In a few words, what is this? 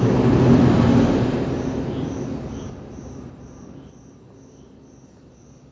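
passing vehicle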